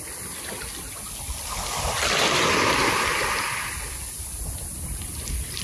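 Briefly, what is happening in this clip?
Sea waves breaking on a shore.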